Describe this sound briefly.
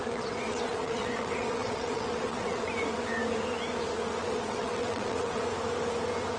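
Steady buzzing hum of a large mass of honey bees, from a queenless, broodless shook swarm of young bees confined in a screened swarm box.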